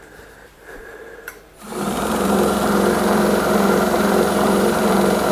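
Surface grinder's electric motor switched on about two seconds in, quickly coming up to speed and then running steadily with a hum, driving the grinding wheel through a tightened poly-V belt. The vibration is reduced by the tighter belt but still present.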